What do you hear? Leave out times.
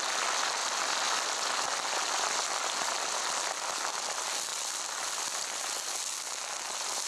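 Several separate splashes and sloshes of a woven basket being worked in shallow river water.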